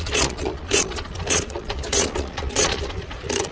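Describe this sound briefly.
Ratchet chain binder being cranked to tighten a steel transport chain: quick ratcheting clicks with chain links clinking.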